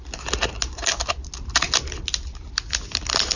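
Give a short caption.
Foil trading-card pack wrappers being crinkled and torn open by hand, in a long run of papery crackles and rips.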